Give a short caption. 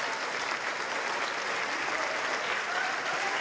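Large audience applauding steadily, with a few voices faintly heard through the clapping.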